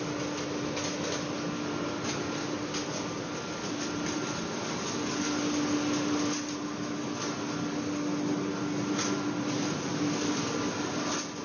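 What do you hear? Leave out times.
Biomass sawdust burner firing a long flame from its nozzle: a steady, fan-like rushing noise with a steady hum, broken by frequent sharp crackles.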